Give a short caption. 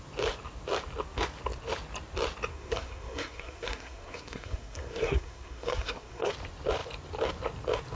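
Close-up chewing of crunchy tam sai tan, a spicy pork intestine salad: a run of quick crisp crunches and bites.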